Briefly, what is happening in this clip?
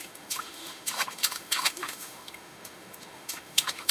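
A toddler's hands splashing and patting shallow water in an inflatable paddling pool.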